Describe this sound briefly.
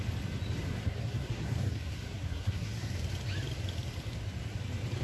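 Steady low rumble of a motorcycle engine running at low speed, heard from on the bike as it crawls through congested street traffic.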